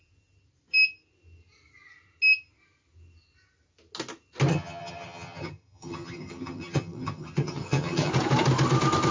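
CNY E900 embroidery machine under test after a new motor and power supply: three short beeps, then the machine starts and stops, and from about seven and a half seconds in it settles into fast, even stitching with a motor whine that rises and then holds steady. It runs smoothly.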